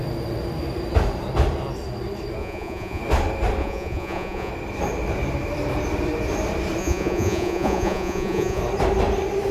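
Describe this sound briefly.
Baltiets 81-725/726/727 metro train running, heard from inside the car: steady rumble and rail noise with a whine that slowly rises in pitch through most of the stretch.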